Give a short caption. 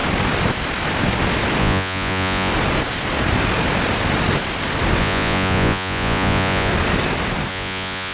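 Handheld angle grinder cutting through a steel pipe. A few sharp clicks come first.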